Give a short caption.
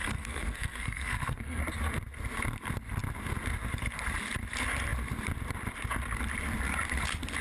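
Kiteboard planing over choppy waves, heard from a camera mounted on the board: continuous rushing and slapping of water against the board, over a heavy low wind rumble on the microphone.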